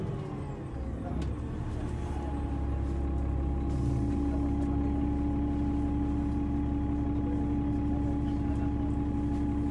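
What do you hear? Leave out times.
2005 New Flyer D40LF city bus with a Cummins ISL 8.9 L turbo-diesel and Voith DIWA automatic transmission.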